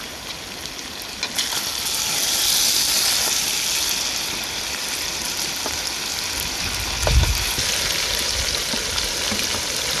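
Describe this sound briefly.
Onions and frog pieces sizzling steadily in a metal pot over a wood fire, stirred with a ladle.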